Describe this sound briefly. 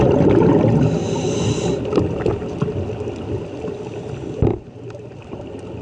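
Scuba regulator breathing underwater.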